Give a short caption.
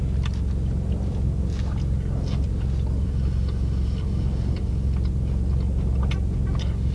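A person chewing a bite of a soft, soggy mozzarella pizza cruncher (a breaded pizza-roll snack), with small mouth clicks scattered through. Under it is a steady low hum in the car cabin.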